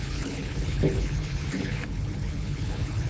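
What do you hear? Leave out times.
Winged beans and sliced pork sizzling in a hot metal wok as they are stir-fried, with a few scrapes and knocks of a plastic spatula and chopsticks against the pan.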